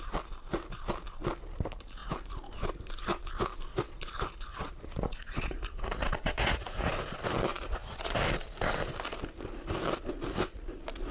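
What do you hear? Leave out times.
Crunching and chewing of a slab of frozen pink ice cake: a dense run of crackling crunches as the granular ice is bitten off and ground between the teeth.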